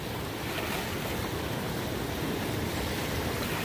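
Steady rushing of a fast-flowing river's whitewater rapids, with wind buffeting the microphone.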